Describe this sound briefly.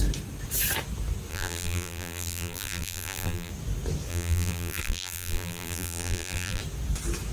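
Paper sticker sheets and a card-backed memo pad being handled: scattered crisp rustles and soft taps as sheets are picked up, shuffled and set down.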